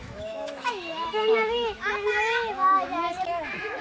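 Young children's high-pitched voices calling out and chattering while they play, the sounds rising and falling in pitch.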